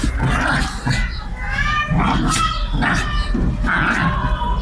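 Two small white dogs play-fighting, vocalising in short, high-pitched bursts with sliding pitch.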